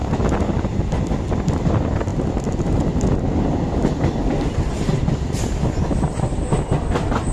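Local EMU passenger train running at speed, heard from its open doorway: a steady rumble of wheels on the rails with sharp clicks over the rail joints, and wind rushing past the microphone.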